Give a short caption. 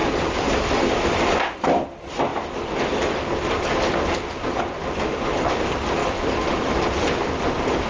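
Steady rain falling throughout.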